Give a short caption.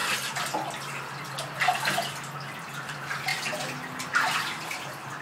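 Water splashing and sloshing in a stainless steel sink as a cat is washed by hand.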